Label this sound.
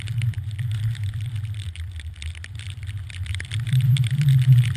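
snowboard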